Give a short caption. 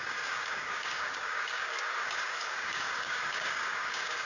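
Pedal-powered rail bike rolling along railway track: a steady rolling noise of steel wheels on the rails, with many small clicks and rattles of the running gear.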